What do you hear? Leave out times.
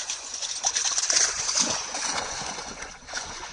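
Water splashing and sloshing as two dogs paddle and wade through shallow water.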